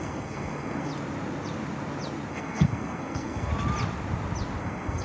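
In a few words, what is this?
bird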